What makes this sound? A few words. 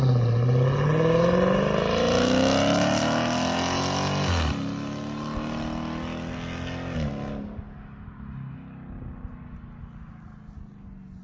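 car engine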